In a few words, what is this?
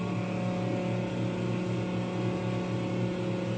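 blower fan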